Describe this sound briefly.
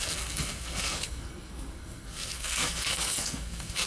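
Scuffing and rustling in dry leaves and dirt as feet, hands and a stick move about, with a few sharp clicks.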